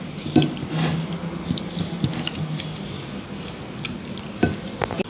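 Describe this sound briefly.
Wet squishing of hands kneading chicken pieces in a thick spice marinade in a glass bowl.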